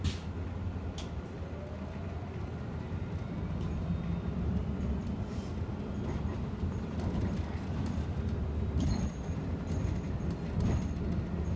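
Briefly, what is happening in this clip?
Cabin sound of an Iveco Urbanway 18 Hybrid articulated bus on the move: a steady low hum of the drivetrain and road, with scattered clicks and rattles.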